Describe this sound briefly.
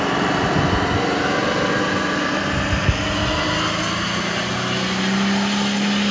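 Ford Ranger pickup's engine revving hard near full throttle with the rear tyres spinning on wet pavement, under the heavy load of dragging a fallen tree.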